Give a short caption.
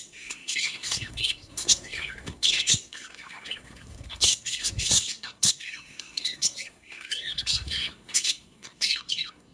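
Pet budgerigars chattering in a busy run of short, harsh squawks and chirps that follow one another closely. A few low thumps come in among the calls.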